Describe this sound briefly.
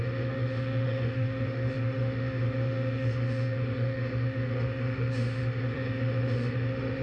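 Cat 615 paddle-wheel scraper working close up: a steady diesel drone with the elevator chain and flights running through gravel, and scattered clanks and rattles from stones and chain.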